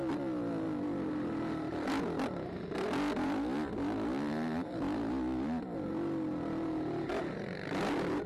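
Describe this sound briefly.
Motocross bike engine revving hard, its pitch climbing and dropping over and over as the rider works the throttle and gears around the track, with frequent sharp knocks and buffets over the helmet-mounted microphone.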